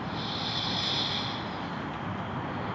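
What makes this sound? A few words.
breathing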